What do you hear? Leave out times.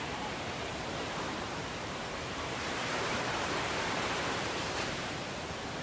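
Surf on a sandy beach.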